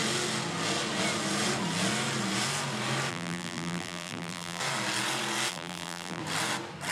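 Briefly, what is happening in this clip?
Monster truck engine revving hard again and again.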